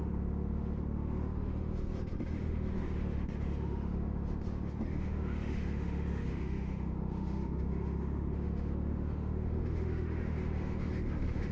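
Go-kart engine running under load, heard from the driver's seat, a steady drone that changes little in pitch.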